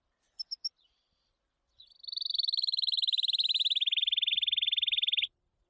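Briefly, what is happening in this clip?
Domestic canary singing.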